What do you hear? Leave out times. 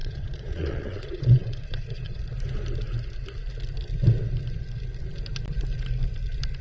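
Underwater ambience.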